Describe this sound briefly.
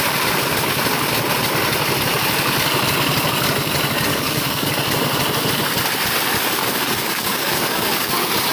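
A 12 hp single-cylinder diesel pump engine running steadily, belt-driving a centrifugal irrigation pump, with a heavy stream of water gushing and splashing from the pump's outlet pipe onto the ground.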